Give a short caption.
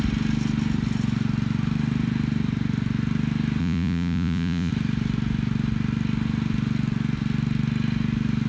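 Small gas engine of an Earthquake mini-cultivator running steadily under load as its hiller attachment throws soil onto a potato row. It drones without a break and slowly grows fainter as the machine moves away.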